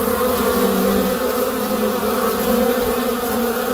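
Many honeybees buzzing close up inside an open hive box, a steady, even hum.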